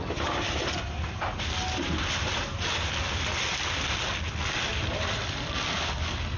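Thin plastic packaging bag crinkling and rustling as it is handled, in several swells.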